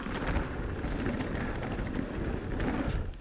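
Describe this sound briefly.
Wind buffeting the microphone of a camera on a mountain bike descending a wet dirt singletrack, under the rumble of the knobby tyres on the dirt and the bike's rattle, with scattered knocks from bumps.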